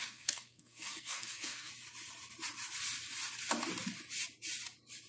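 Paper towel rubbing on the metal body of a sink basket strainer, wiping off old plumber's putty: a faint, irregular scuffing.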